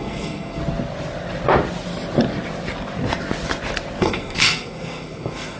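Irregular footsteps, knocks and clicks in a small room as a wooden door is pushed open, over a faint steady hum. The sharpest click comes about three-quarters of the way through.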